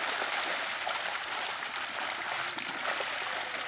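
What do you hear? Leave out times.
Pond water splashing and churning steadily as a crowded seine net of Indian major carp (catla, rohu, mrigal) is hauled in, the fish thrashing and leaping at the surface, with a few sharper splashes among the continuous wash.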